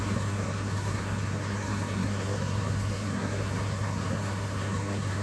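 Bacalao and potato cakes sizzling steadily in hot frying oil, over a constant low hum.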